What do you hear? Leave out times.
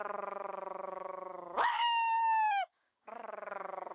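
A woman imitating a puppy with her voice. Rough low growls alternate with short high yelps that drop in pitch, and the sequence ends in one long, wavering high whine.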